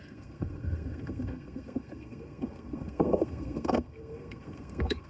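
Long-handled trash grabber working at a piece of roadside litter, a mower-crushed plastic bottle: rustling and scraping with a few sharp crackles a little past halfway and a click near the end.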